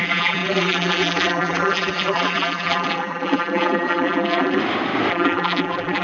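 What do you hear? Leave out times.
An F/A-18 Hornet jet and an F4U Corsair piston fighter passing overhead together in formation: a loud, steady rush of jet and engine noise. A high whine and a low engine note both fall in pitch as the pair goes by.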